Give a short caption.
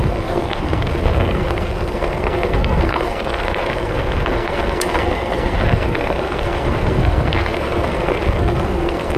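Mountain bike tyres rolling over a gravel trail, a steady crackling crunch, with wind buffeting the microphone in uneven low gusts.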